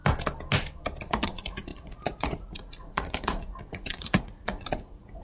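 Typing on a computer keyboard: irregular, uneven key clicks with a brief pause about four and a half seconds in.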